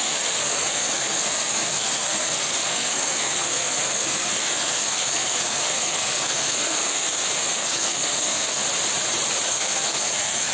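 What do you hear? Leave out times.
Small mountain stream running over rocks and little cascades, a steady, unbroken wash of water noise.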